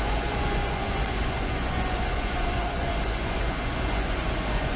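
Cab noise of a Pierce Velocity fire engine driving at highway speed: the steady heavy rumble of its 470 hp Detroit Series 60 inline-six diesel mixed with road noise, with a faint tone that slowly falls in pitch.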